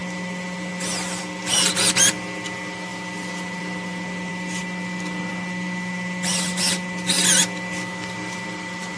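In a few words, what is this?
electric screwdriver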